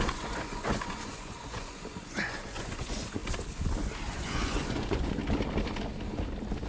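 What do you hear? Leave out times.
Heavy wind buffeting on an action camera's microphone over mountain-bike tyres rolling on gravel.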